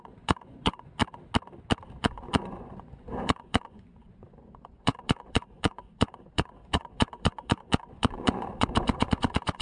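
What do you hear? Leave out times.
Paintball markers firing: sharp pops in several long, fast strings with scattered single shots between.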